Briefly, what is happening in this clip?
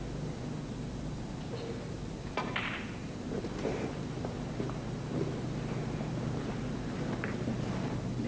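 Snooker balls clicking on the table as shots are played.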